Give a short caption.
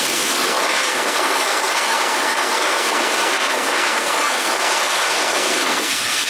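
Sandblaster nozzle blasting abrasive grit against a steel moped frame: a loud, steady hiss of air and sand.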